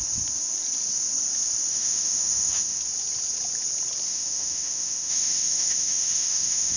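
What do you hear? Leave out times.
Dense chorus of cicadas shrilling, a continuous high hiss with no gaps.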